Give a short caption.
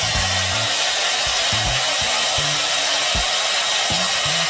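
Hair dryer blowing steadily.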